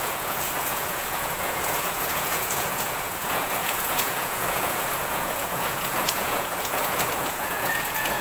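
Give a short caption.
A steady hiss like rain fills the background, with a few distant rooster crows.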